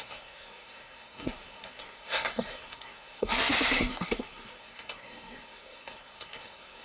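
Scattered faint computer-mouse clicks, with a breath on the microphone lasting about a second, about three seconds in.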